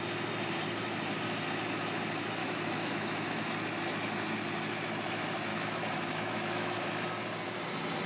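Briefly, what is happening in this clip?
Zetor Forterra 130 HSX tractor's diesel engine running steadily while pulling a reversible plough through the soil, its note dipping slightly a few times.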